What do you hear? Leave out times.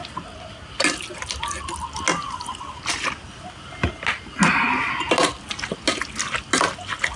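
Liquid seasoning pouring and dripping from a small plastic bottle into an aluminium pot of salad, with a few clicks of the bottle and cap.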